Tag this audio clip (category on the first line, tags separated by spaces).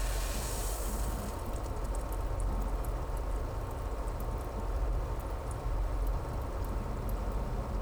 Sound effects > Objects / House appliances
Blue-brand Blue-Snowball bubbling can carbonated cup fizz foley plastic pour soda soda-can